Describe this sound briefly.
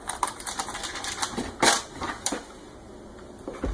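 A kitchen knife cutting through a soft rolled dough log and tapping on a granite countertop: a run of light, irregular clicks.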